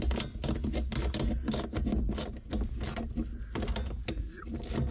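Ratchet wrench clicking in quick, uneven runs as a nut is run down onto the accelerator pedal's mounting bracket.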